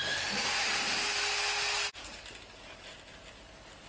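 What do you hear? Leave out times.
Power drill boring into wood, running in two long bursts whose whine dips in pitch as the bit bites.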